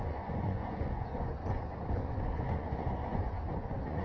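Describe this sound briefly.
Steady rushing of riding wind on a handlebar-mounted action camera's microphone, mixed with a road bike's tyres rolling on asphalt.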